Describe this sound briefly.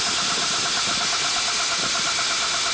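Belt grinder running with a 3M Trizact A45 abrasive belt, a loud steady whine over a hiss, while a high-speed-steel drill bit is held against the belt and ground to resharpen its cutting edge.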